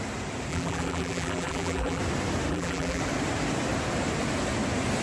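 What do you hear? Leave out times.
Whitewater rapids of a fast mountain river rushing over rocks.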